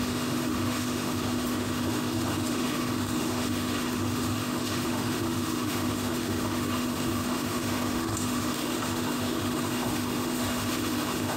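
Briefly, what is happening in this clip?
Biscuit dough pieces frying in hot desi ghee in a kadhai: a faint, steady sizzle with a few small pops, the pieces just starting to fry.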